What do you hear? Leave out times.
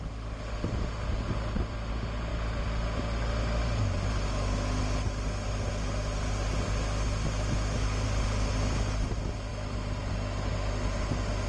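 BMW R 1200 GS liquid-cooled boxer-twin engine running at road speed, its note rising and falling several times as the throttle changes, with a steady rush of wind noise.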